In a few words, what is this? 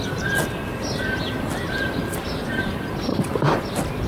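bird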